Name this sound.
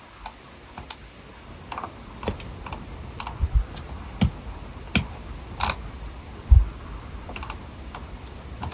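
computer clicks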